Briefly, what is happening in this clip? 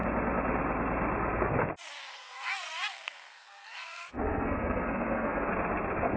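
BMW R100GS Paris-Dakar's air-cooled flat-twin engine revving up and down repeatedly as the motorcycle rides over grass and hops a pallet. The sound switches abruptly several times between a thin, buzzy whine with pitch rising and falling and a fuller, lower engine-and-wind noise.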